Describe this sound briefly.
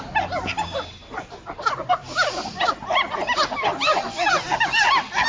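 Monkeys calling in a chorus of rapid, overlapping high chirps and squeaks.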